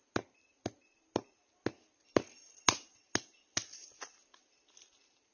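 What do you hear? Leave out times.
Dried tropical almond (kottamba) nuts being cracked open on a flat stone by striking them with a hand-held stone.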